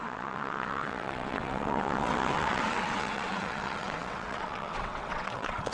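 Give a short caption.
A car driving past close by.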